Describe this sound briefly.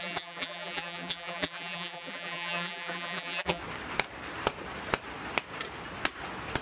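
Hand hammer striking a steel cleaver blade on a small anvil while forging it.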